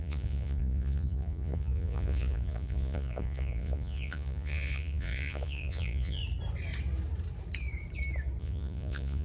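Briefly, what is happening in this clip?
Small birds chirping over and over, with short high calls scattered throughout, above a steady low rumble.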